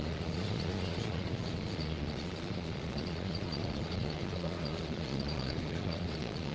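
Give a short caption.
Cabin noise of a city bus under way: steady engine and road rumble with light rattles.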